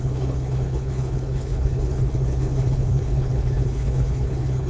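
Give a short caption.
Steady car engine and tyre rumble heard from inside a car driving at an even speed on a snow-covered road.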